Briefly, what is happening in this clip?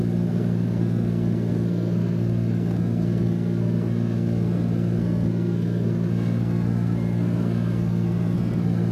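Small high-wing plane's engine and propeller running steadily in cruise flight, heard from inside the cabin as a loud, even hum that holds one pitch throughout.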